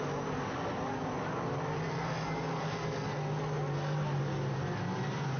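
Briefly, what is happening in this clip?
A pack of V8-engined superstock race cars running hard on a dirt oval, several engines sounding together at once as they slide through a bend.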